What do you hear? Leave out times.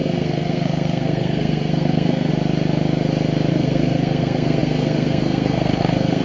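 A 48-inch Sweepster walk-behind power sweeper's 5.5 hp Honda single-cylinder engine running steadily, growing louder throughout as the machine moves closer.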